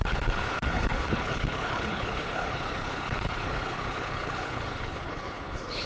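Honda Titan motorcycle ridden along a street: its single-cylinder engine running under wind noise on the microphone, getting slightly quieter toward the end.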